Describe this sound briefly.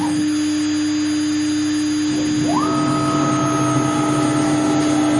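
AMAX 3636 CNC router with its spindle running at a steady hum.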